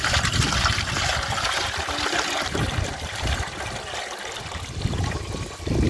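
Water pouring in a steady trickle from a plastic jerrycan into a metal cooking pot. Low rumbling near the end, like wind on the microphone.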